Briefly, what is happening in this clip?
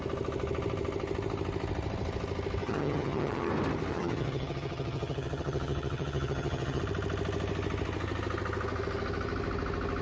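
Goldoni Export two-wheel tractor's Lombardini LDA 96 single-cylinder air-cooled diesel idling steadily.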